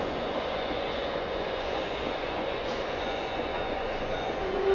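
LGB garden-scale model trains running on the layout, with a steady rolling rattle of wheels on track. Near the end a loud steady held tone starts.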